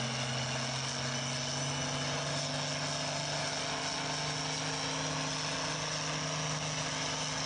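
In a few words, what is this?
tractor engine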